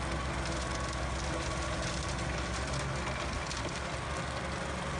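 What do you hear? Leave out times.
Kubota tractor's diesel engine running steadily under load while its rear-mounted rotary slasher mower chops through tall grass and weeds, with scattered short cracks and snaps as the blades hit stems.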